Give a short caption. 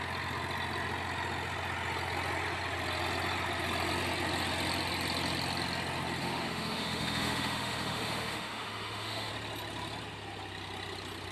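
Solis 5012E tractor's diesel engine pulling a trailer through deep paddy-field mud, running steadily and growing louder as it approaches.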